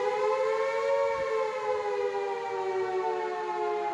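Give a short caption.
Fire station warning siren wailing continuously.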